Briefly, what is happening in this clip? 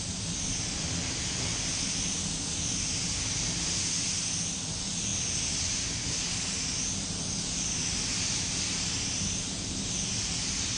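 Compressed air hissing through a gravity-feed spray gun laying clearcoat onto a car bonnet.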